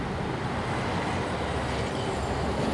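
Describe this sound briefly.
Steady city road traffic: buses, cars, motorcycles and auto-rickshaws running past, with a few short horn toots.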